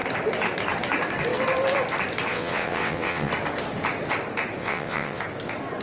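Audience applauding: a dense run of separate hand claps from spectators that thins out near the end.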